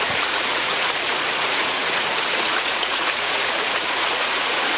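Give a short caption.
Running water: a stream flowing with a steady, even rush.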